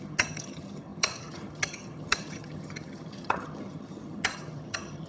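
A metal spoon stirring chunky guacamole of mashed avocado, diced tomato and red onion in a bowl: a soft, wet mixing noise with about seven sharp clinks, roughly one a second, as the spoon strikes the bowl's side.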